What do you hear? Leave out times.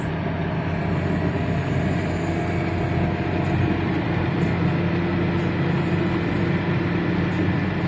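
Car engine hum and tyre noise heard inside the cabin while driving at a steady speed.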